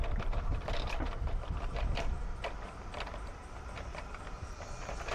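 Wind rumbling on the microphone of a moving bicycle, heaviest in the first half, with irregular clicks and rattles from the bike as it rolls.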